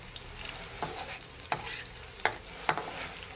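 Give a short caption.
Chopped garlic and onion sizzling in hot oil in a wok, with a steady frying hiss. A spatula stirs them, scraping and clicking against the wok now and then.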